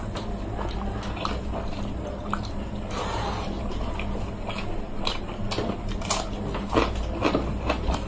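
Close-up eating sounds: chewing and biting into crisp food, with many short wet clicks and smacks of the mouth.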